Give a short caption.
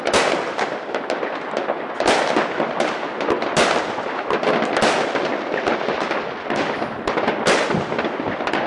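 Fireworks going off in a dense barrage: a continuous crackle of many sharp bangs and pops from aerial shells and firecrackers.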